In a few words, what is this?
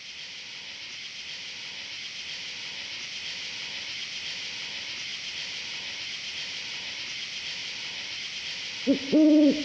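owl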